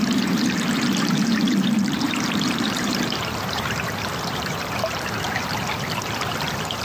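Snowmelt water running over flattened grass under a snow bank: a steady flowing sound. About three seconds in it drops to a quieter, even wash of water.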